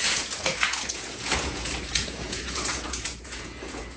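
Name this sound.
plastic wrap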